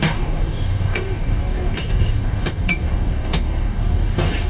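Sharp metallic clinks of cooking utensils on a dosa griddle, about seven, irregularly spaced, over a steady low background rumble.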